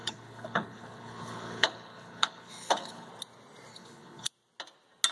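Scattered sharp metal clicks and clinks of a tractor's cable end, clevis and pin being handled, about eight ticks spread over several seconds. A steady background hum fades out in the first two seconds.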